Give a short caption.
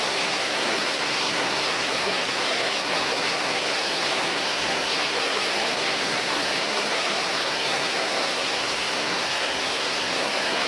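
Artificial waterfall: water pouring down in a steady, unbroken rush.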